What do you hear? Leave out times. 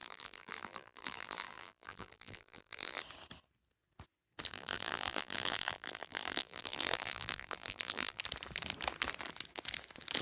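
Packaging of a small collectible toy crinkling and tearing as it is opened by hand.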